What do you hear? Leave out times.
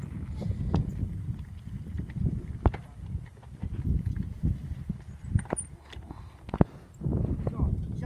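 Wind buffeting a phone microphone as a continuous low rumble, with scattered sharp clicks and knocks and faint voices.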